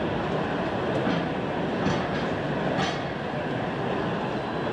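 Gauge 0 model train running on the track, a steady rolling rumble with a few sharp clicks.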